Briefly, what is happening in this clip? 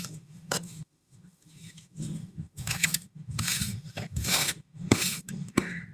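Loose garden soil being scraped and pushed about in a string of rough scraping strokes.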